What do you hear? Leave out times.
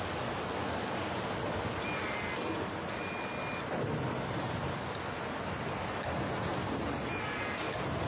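Steady hiss of heavy rain, with a string of sharp, irregularly spaced snaps as blind rivets are set and their mandrels break off. A few short high whines come from the Hilti RT 6-A22 cordless riveter's motor pulling the rivets.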